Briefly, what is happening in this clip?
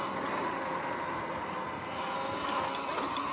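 Sur-Ron X electric dirt bike under way.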